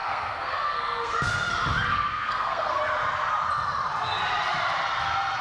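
Game noise in a school gym: sneakers squeaking and skidding on the hardwood court, with dull thuds of feet and ball, loudest about one and a half seconds in, and crowd voices echoing in the hall beneath.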